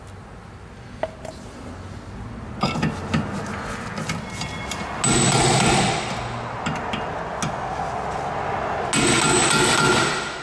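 Hammer blows on a hand driver held against a brake rotor's retaining screw, driving the screw home. A few light taps about two and a half seconds in are followed by two louder bursts of blows, at about five and nine seconds in, each leaving a metallic ring.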